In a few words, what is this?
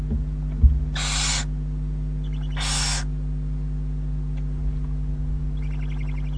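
barn owl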